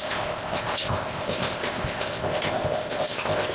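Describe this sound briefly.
Rain falling, with many irregular sharp drips landing on wet surfaces, the patter growing gradually louder.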